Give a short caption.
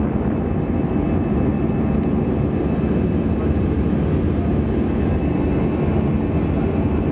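Airbus A320 cabin noise in flight, heard from a window seat over the wing: the steady rumble of the turbofan engines and airflow, with faint steady high tones above it.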